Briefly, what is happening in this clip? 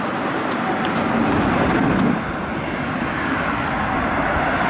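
Wheels of a small sail-powered rail wagon rolling past close on narrow-gauge track, growing louder, with a couple of sharp clicks.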